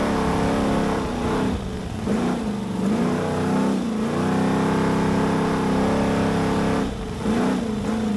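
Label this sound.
race truck engine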